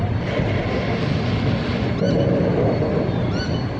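BB18¼ class steam locomotive moving slowly, a steady rumble, with a bird calling twice: about two seconds in and again near the end.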